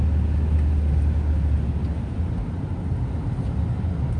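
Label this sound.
car interior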